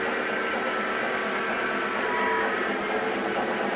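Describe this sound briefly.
O-gauge model trains running past on three-rail track.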